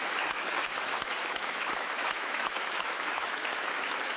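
Audience applauding: many hands clapping at once, at a steady level.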